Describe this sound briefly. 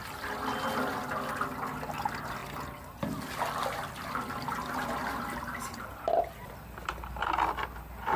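Water poured over a compressed coco peat block in a steel tub, splashing and gushing in two long pours. A few sharp knocks fall between and after the pours.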